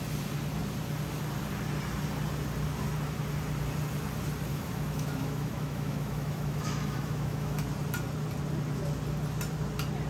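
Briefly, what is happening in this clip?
Street-food stall cooking ambience.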